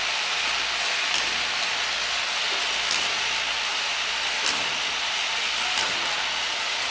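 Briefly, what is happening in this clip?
Child-resistant cap assembly and lining machine running.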